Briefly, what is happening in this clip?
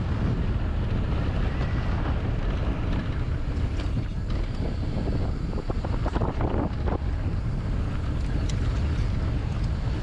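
Wind rushing over the microphone of a camera riding along on a mountain bike, a steady roar with scattered clicks and knocks from the bike on the trail.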